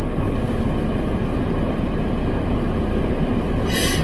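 Steady low rumble inside a parked car's cabin, with a short hiss about four seconds in.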